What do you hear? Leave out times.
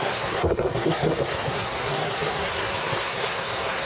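Steady rush of wind and sea heard from the deck of a moving cruise ship.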